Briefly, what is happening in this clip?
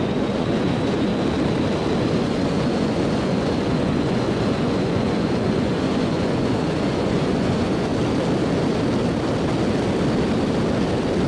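Steady road and engine noise of a 2018 Dacia Logan driving at an even speed, with a faint high whine running through it.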